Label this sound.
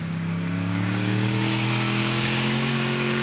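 race car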